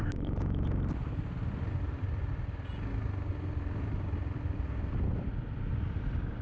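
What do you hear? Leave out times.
Motorcycle engine running with wind rumbling over a microphone mounted on the bike.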